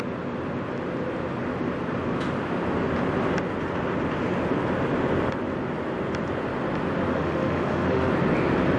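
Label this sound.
truck engine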